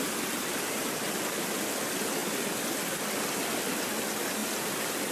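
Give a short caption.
Fast mountain stream rushing over rocks: a steady, unbroken rush of water.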